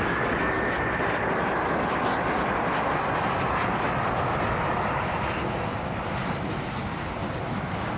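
Gulfstream business jet landing, its two rear-mounted turbofan engines making a steady rushing jet noise with a faint high whine. The noise swells as the jet passes low by, then slowly fades over the last few seconds.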